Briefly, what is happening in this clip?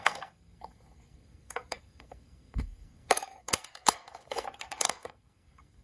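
Clicks, knocks and scraping of a toy ambulance being handled up close, in several bursts with short pauses between them.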